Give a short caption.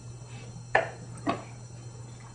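Hands smacking together during sign language signing: about seven short, sharp slaps and claps, scattered and irregular, over a steady low hum.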